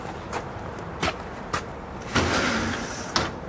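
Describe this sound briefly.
Scattered light knocks and handling noises as a potted bonsai is carried.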